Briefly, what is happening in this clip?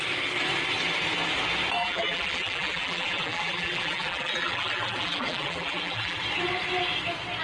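Chicken pieces and potatoes sizzling in masala in a pot while being stirred.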